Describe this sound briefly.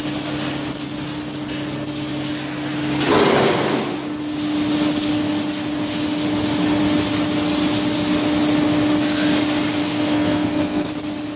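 Industrial automatic carpet washing machine running: a steady machine hum over a high hiss.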